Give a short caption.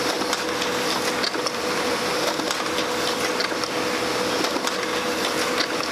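Brother laser printer running continuously, feeding and printing sheet after sheet: a steady mechanical whir with a constant hum running through it.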